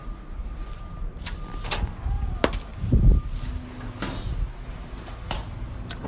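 A building's glass entrance door being opened and let fall shut: a couple of sharp latch clicks, then a low thud about three seconds in, with footsteps and the rustle of a hand-held phone around it.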